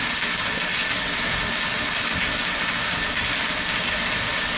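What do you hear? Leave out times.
Ham slices and onions and peppers sizzling steadily in skillets on an electric stovetop.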